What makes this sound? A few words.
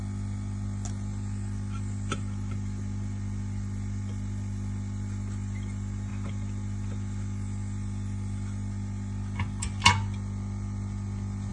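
hand tools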